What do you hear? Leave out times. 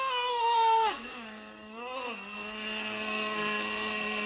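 Traxxas Slayer Pro 4x4's nitro engine whining as it revs up and down several times while the truck is driven.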